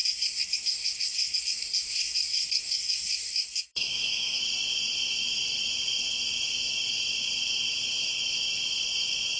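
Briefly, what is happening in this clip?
Crickets chirping in a steady chorus.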